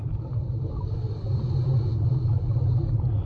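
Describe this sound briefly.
Steady, muffled low rumble of sound picked up by a camera submerged underwater.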